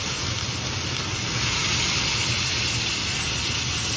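Hot water poured in a steady stream from an electric kettle into a wok of simmering braised pork ribs, an even splashing hiss, over a steady low hum.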